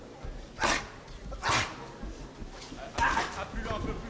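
Short, sharp shouts from ringside during a boxing bout, three in about three seconds, over a low background murmur.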